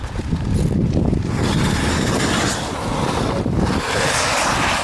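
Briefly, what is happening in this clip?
Ice skate blades scraping and gliding over snow-covered natural ice, with wind rumbling on the microphone.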